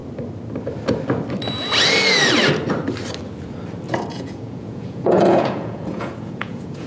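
Cordless drill-driver driving a screw into a softwood batten: the motor whines for under a second about one and a half seconds in, its pitch rising then falling. A shorter, louder burst of noise follows about three seconds later.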